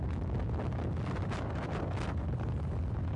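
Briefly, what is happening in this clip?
Wind buffeting the microphone of a moving vehicle as it drives along a road: a steady low rumble.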